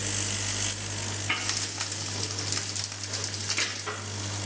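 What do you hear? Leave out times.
Electromagnetic vibratory feeder of a pouch packing machine humming steadily while it feeds granules toward the weighing heads, with a hiss of product running and a few sharp clicks from the machine.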